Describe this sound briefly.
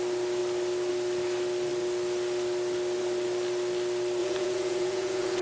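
A steady, faint electrical hum at one pitch, with a few faint clicks and taps, the kind of small handling noises made near the microphone.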